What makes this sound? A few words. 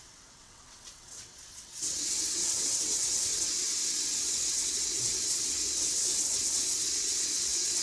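water tap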